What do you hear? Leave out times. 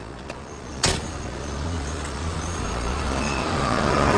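Taxi.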